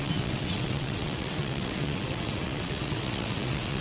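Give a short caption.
Steady rumble of city traffic.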